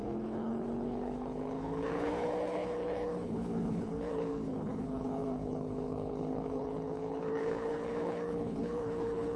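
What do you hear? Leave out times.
Honda VFR800 Interceptor's V4 engine running through a Two Brothers Racing aftermarket exhaust, rising and falling in pitch as the bike accelerates and slows.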